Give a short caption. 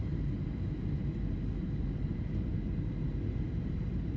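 Cabin noise inside a Boeing 737 airliner in flight: a steady low rumble of engines and airflow with a faint constant whine.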